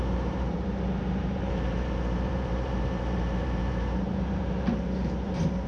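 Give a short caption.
Komatsu PC75UU-2 mini excavator's diesel engine running steadily as the boom is raised and the bucket curled.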